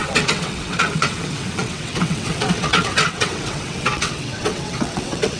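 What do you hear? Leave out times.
A metal ladle stirring in a large cooking pot, clinking and scraping against it in short, irregular strokes over a steady sizzling hiss.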